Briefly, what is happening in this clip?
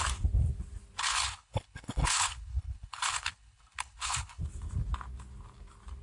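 Flat 2x4x6 cuboid twisty puzzle being turned by hand.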